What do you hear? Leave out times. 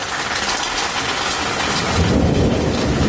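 Heavy rain pouring steadily onto leaves and paving in a summer thunderstorm.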